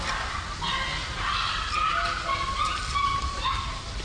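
Macaque giving high-pitched whimpering squeals, a string of short calls starting about a second in, with a longer held note near the end.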